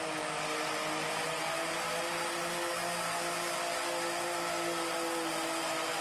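Turbocharged diesel garden pulling tractor running flat out under load as it drags a weight-transfer sled, its loud engine note holding nearly steady throughout.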